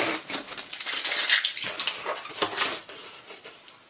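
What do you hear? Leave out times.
Cardboard comic-book mailer handled and its taped flap pried open by hand.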